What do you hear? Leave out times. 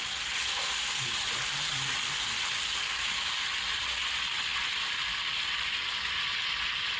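Chicken wings deep-frying in hot oil: a steady sizzle.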